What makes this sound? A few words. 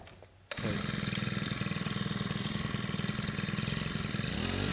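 brush cutter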